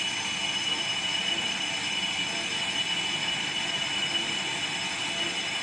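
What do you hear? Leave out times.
Metal lathe running with its cutting tool turning down the outside diameter of a metal disc.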